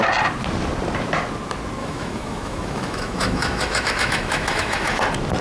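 A utility knife drawn along a metal set square, cutting through a sheet of EVA foam: a quick run of small, sharp clicks in the second half, after a short rustle near the start.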